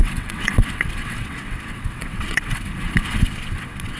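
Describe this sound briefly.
Mountain bike riding fast down a dirt forest trail: continuous tyre-on-dirt noise with frequent sharp knocks and rattles from the bike as it hits bumps.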